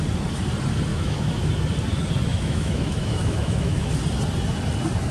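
Wind buffeting the microphone: a steady low rumble. A faint thin high tone fades out about three seconds in.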